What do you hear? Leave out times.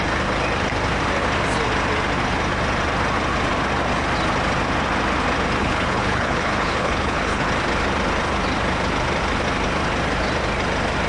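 Steady hum of road vehicles idling while they wait at the closed crossing, with three brief sharp clicks.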